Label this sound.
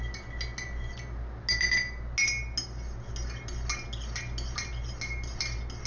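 spoon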